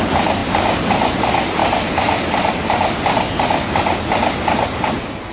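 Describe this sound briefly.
Shinkansen bullet train passing close at high speed.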